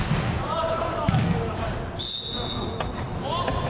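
Indoor soccer play in a large hall: players' shouting voices and the thud of the ball being kicked and hitting the walls. A brief high steady tone sounds a little past halfway.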